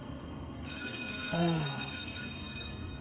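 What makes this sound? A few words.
school bell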